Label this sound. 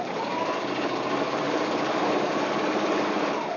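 sewing machine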